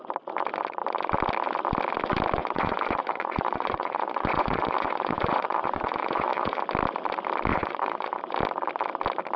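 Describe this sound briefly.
JJRC Q76 RC car driving, heard from a camera riding on it inside a plastic bag: a dense rushing, crackling noise with a faint steady whine, cutting out for a moment a few times.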